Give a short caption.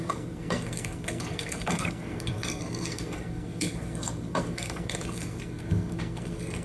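A metal spoon stirring in a bowl of cake batter, with irregular clinks and taps against the bowl as flour is worked little by little into beaten eggs, sugar and oil.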